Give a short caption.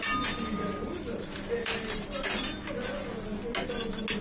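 Light metallic clinks, taps and scraping as a stamped sheet-metal plate is fitted by hand against the diesel fuel filter and car underbody. There is a scatter of short knocks.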